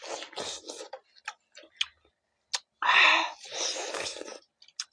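Several people biting and chewing juicy watermelon slices: scattered wet mouth clicks and smacks, with a louder burst about three seconds in.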